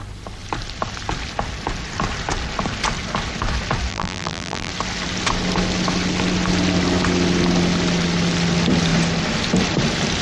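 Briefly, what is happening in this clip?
Rain: scattered drops ticking on a car's body and windshield.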